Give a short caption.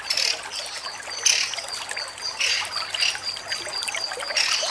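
Female pelatuk sampit woodpecker calling.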